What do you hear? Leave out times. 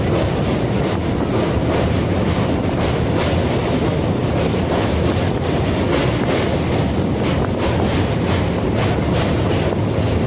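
Train running across a steel truss railway bridge, heard from aboard: a steady, loud low rumble of wheels on rails with a rapid rattling clatter over it.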